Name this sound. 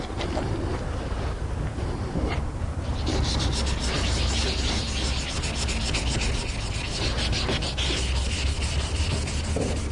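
sandpaper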